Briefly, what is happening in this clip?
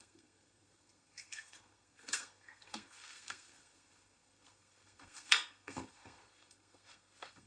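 Eggs being cracked with a knife over a plastic bowl of cottage cheese, with a utensil knocking and scraping in the bowl: scattered sharp taps and clinks at irregular intervals.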